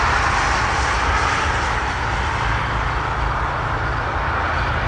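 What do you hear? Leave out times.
Highway traffic passing alongside the tracks: cars and trucks going by one after another, their tyre noise swelling and fading as each passes.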